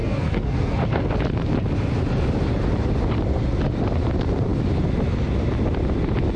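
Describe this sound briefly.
Steady, loud wind buffeting the microphone of a handlebar-mounted camera while riding, with a low rumble beneath it.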